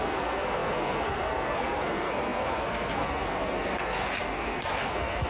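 Steady rushing of a nearby river, an even hiss-like flow with no change, with a few light clicks near the end.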